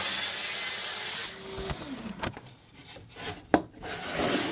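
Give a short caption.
Festool plunge track saw cutting birch plywood in two short runs.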